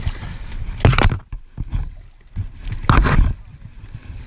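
A hooked musky thrashing at the water's surface beside a kayak: two loud splashes about two seconds apart.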